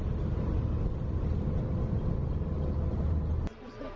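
A moving bus: steady low rumble of engine and road noise with a faint steady hum, heard from inside the vehicle, stopping suddenly a little before the end.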